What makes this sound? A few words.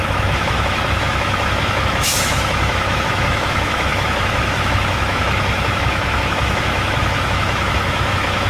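machinery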